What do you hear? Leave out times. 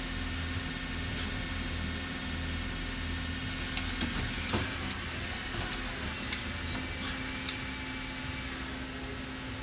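Miyano LM-11 twin-turret CNC lathe running through its machining cycle.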